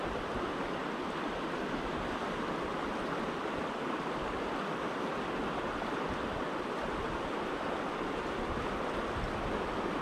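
Mountain stream water rushing steadily, an even hiss with no breaks.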